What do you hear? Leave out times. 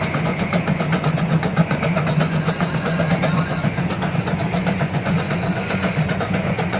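A motor running steadily with a low hum and a rapid, even ticking.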